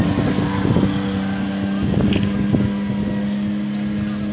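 Speedboat engine running at speed, a steady droning tone that slowly fades as the boat pulls away, with rushing wake noise and wind buffeting the microphone.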